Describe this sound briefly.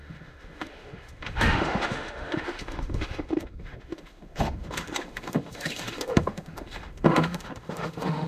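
Indistinct voices mixed with knocks and clatter from handling gear and buckets aboard a small boat.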